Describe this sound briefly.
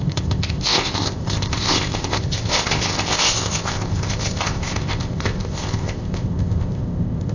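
Foil wrapper of a 2021 Bowman Platinum baseball card pack crinkling and tearing as it is ripped open by hand.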